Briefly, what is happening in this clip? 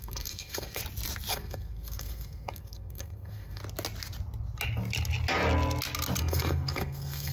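Paper and cardboard packaging being handled: irregular tearing, crinkling and rustling of brown paper wrapping and a cardboard box.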